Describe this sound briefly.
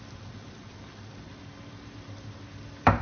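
Ground chili sambal sizzling as it fries in oil in a pan, a steady hiss.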